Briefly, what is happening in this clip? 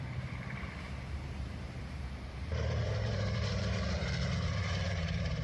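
Twin-engine piston propeller plane flying low past, a steady drone from its engines and propellers that shifts in pitch, over wind and surf noise.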